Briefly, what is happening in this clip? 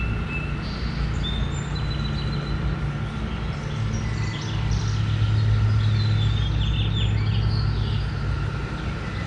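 Low steady hum of a Sunsetter retractable awning's electric motor running as the awning extends, growing louder mid-way, with birds chirping over it.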